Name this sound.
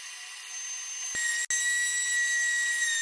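orbital sander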